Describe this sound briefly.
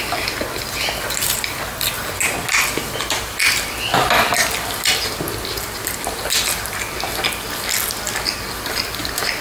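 A person eating by hand close to the microphone: chewing with scattered sharp clicks and crackles as flatbread is torn and food is scooped from a stainless-steel tray.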